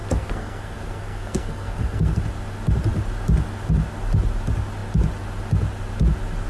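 Typing on a computer keyboard: about a dozen separate keystrokes, one key at a time at an uneven pace, as an IP address is keyed in.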